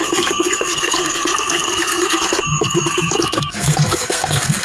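Plastic spoon stirring a liquid in a plastic tub: faint sloshing with small irregular ticks of the spoon. The liquid is aqua regia holding dissolved gold, stirred after sodium metabisulfite is added so that the gold will precipitate.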